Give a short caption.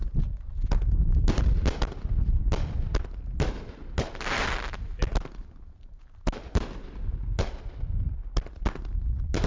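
One Really Bad Mother consumer firework cake firing a long run of aerial shots: many sharp cracks of bursting shells in quick succession.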